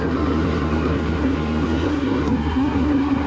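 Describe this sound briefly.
Diesel engine of a LiuGong vibratory roller compactor running steadily while compacting a gravel road bed, a continuous heavy drone with a low rumble.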